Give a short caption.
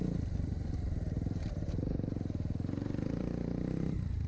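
A 150cc MiniRocket pit bike's single-cylinder engine running under throttle while riding.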